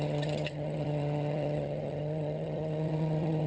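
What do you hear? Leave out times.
Race car engine at speed, heard from inside the cockpit.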